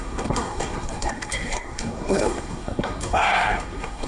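Close-miked eating noises of a man taking in and chewing a mouthful of spicy beef soup: wet mouth clicks and smacks, with a couple of short breathy puffs.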